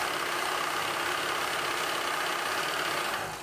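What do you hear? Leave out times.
Ralson straight-stitch sewing machine running as it sews a seam through blouse fabric.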